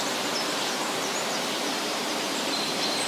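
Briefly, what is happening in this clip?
A shallow forest stream running over rocks, a steady rush of water.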